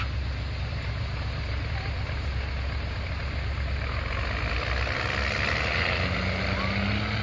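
Monster truck engine running with a heavy, steady low rumble, its pitch rising over the last couple of seconds as it accelerates away. Voices are heard faintly near the end.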